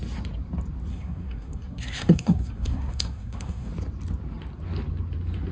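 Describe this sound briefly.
Newborn kitten suckling formula from a nursing bottle: faint, repeated wet sucking and smacking.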